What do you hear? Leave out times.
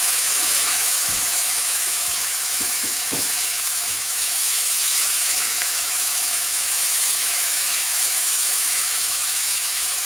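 Onion, capsicum and tomato pieces sizzling in hot oil in a non-stick wok as they are stirred with a spatula. A steady high hiss runs throughout, with a few soft knocks from the spatula against the pan.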